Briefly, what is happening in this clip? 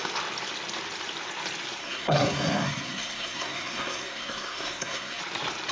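Mẻ (fermented rice) sauce simmering and spitting in a small frying pan over a gas flame, stirred with chopsticks.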